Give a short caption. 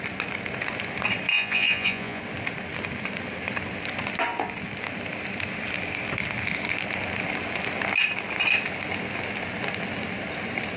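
Egg-coated shami kebabs sizzling as they fry in melted beef fat in a metal pan: a steady crackling hiss with a few louder clicks and pops scattered through it.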